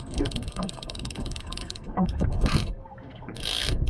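Big-game fishing reel's ratchet clicking rapidly and evenly, then in shorter broken runs, while the reel is under the strain of a large hooked shark.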